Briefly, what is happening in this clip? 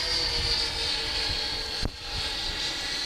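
Electric motors and propellers of a four-motor RC Avro Lancaster model flying overhead: a steady, many-toned whine whose pitch bends slowly as the model passes.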